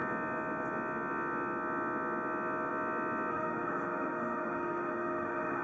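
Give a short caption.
Airbus A320 engines at climb power, heard from inside the passenger cabin: a steady, loud drone with several held tones over a rushing noise.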